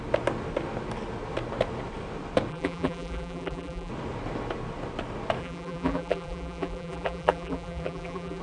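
Plastic stylus tapping and clicking on a pen tablet while short dashes and words are written, in irregular sharp clicks over a faint steady hum.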